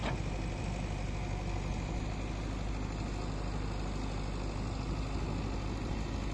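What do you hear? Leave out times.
Diesel engines of a JCB 3DX backhoe loader and a tractor running steadily, with a few brief knocks from the working machine.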